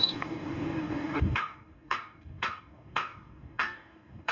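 A steady low hum cuts off about a second in. Then come six evenly spaced hammer taps, a little over half a second apart, as a door frame is knocked into plumb.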